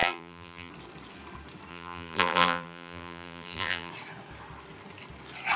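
A spoon stirring beef pieces in an aluminium pot, scraping and knocking against the pot about four times, over a steady sizzle. The beef is cooking in its masala on high flame with little water, its juices starting to release.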